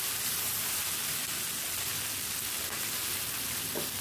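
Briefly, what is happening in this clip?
Boiled noodles and vegetables sizzling in a hot non-stick wok on high flame, tossed and stirred with a spatula: a steady frying hiss with a few faint knocks of the utensil against the pan.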